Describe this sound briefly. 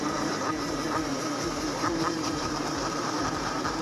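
Many Yamaha RX King two-stroke motorcycles running and being revved together, making a loud, continuous engine din whose pitch wavers as the throttles are worked.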